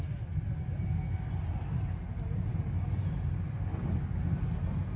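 Steady low rumble of an NJ Transit Comet II/IV passenger coach running at speed, heard inside the car: wheels on rail and the body's running noise.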